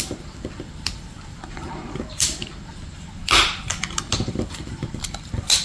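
Steel knife-blade tip prying under the red plastic handle scale of a Victorinox Swiss Army knife, clicking against the scale and the metal liner: a string of irregular sharp clicks, a few of them louder.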